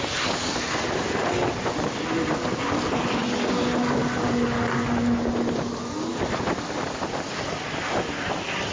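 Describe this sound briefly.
Sped-up street noise from a moving electric scooter: wind rushing over the microphone and the traffic around it, with car engines passing and wavering in pitch. It starts abruptly.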